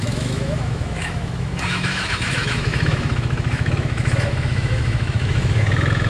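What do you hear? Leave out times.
KTM RC 390's single-cylinder engine running as the bike pulls away and gathers speed, growing steadily louder.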